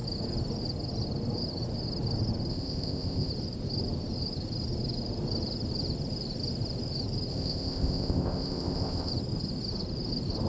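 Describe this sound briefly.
Steady high-pitched chorus of field insects, with wind noise rumbling on the microphone underneath.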